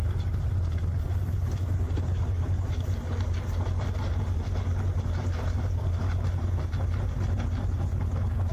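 Leopard 2 tank's V12 diesel engine running steadily with a deep, even rumble.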